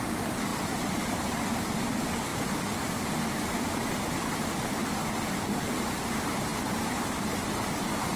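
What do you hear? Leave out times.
A small mountain stream babbling steadily as it spills in little cascades over rocks.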